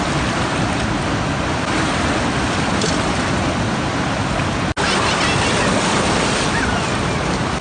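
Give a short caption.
A fast river rushing and splashing over boulders close by.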